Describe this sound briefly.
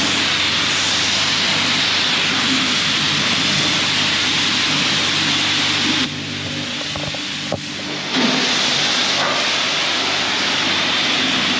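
Coin-operated car wash's high-pressure rinse wand spraying water onto a pickup truck's body panels: a loud, steady hiss over a steady low hum.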